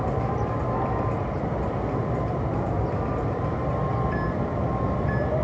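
Steady outdoor background rumble, like distant road traffic, with a few faint short high tones in the latter part.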